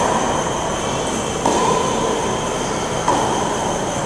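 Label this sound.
tennis ball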